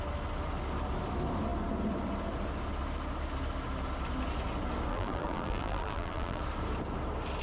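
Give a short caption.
Heavy rotator tow truck's diesel engine running steadily to drive the boom's hydraulics as the load is swung.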